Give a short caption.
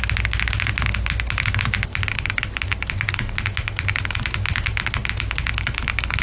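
Rapid typing on a Meletrix Zoom98 custom mechanical keyboard fitted with TTC Block switches and GMK keycaps.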